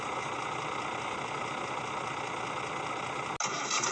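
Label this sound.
vehicle engine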